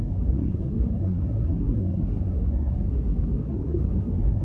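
Steady, loud airliner cabin noise: an even, deep rumble of engines and airflow with no distinct tones.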